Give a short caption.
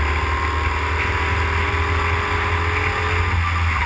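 Go-kart engine heard from an onboard camera while racing, with wind rushing over the microphone.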